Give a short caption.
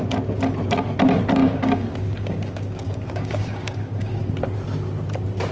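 Risotto being beaten and stirred in the pan during the mantecatura, as grated cheese and oil are worked into the rice: a run of quick, irregular clicks and soft wet patter.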